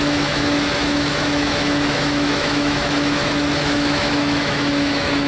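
FPV model aircraft's motor running, heard as a hum that pulses about three times a second under a constant hiss.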